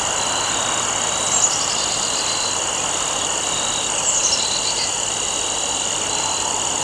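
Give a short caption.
Steady chorus of crickets and other insects, a high continuous buzzing with one insect chirping in a regular pulse.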